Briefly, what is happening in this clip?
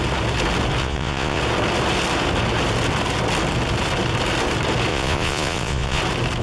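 Heavy rain pelting a car's windscreen and roof, heard from inside the moving car as a dense, steady hiss.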